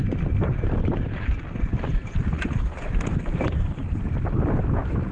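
Wind buffeting the microphone of a camera on a mountain bike ridden over rough gravel and dry grass. Under it are constant rattles and knocks from the bike on the bumpy ground, with a few sharper clicks in the middle.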